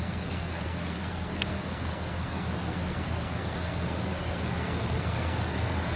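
Low, steady drone of a distant, approaching 3TE10U three-section diesel locomotive, slowly growing louder.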